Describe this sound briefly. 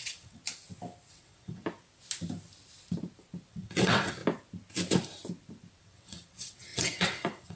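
Kitchen knife slicing radishes on a wooden cutting board.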